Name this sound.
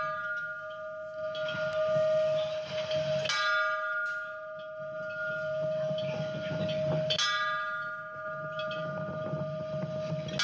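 bell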